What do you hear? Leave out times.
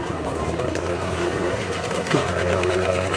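A New Holland T7060 tractor's six-cylinder diesel engine runs as it pulls a Schuitemaker Robusta slurry tanker and injector across a field.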